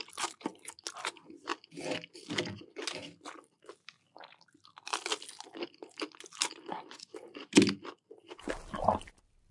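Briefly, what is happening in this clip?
Close-miked crunching and chewing of crispy fried chicken, with many sharp crackles as the battered crust breaks under each bite.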